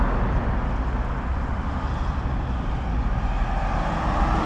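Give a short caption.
Road traffic: cars driving past one after another, each swelling and fading.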